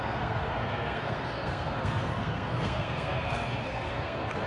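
Indoor volleyball game ambience: a volleyball thudding and bouncing, with the voices of players in the background.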